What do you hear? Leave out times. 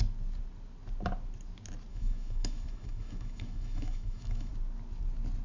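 Hand screwdriver driving the cooler screws into a graphics card, with a few sharp clicks and low handling noise.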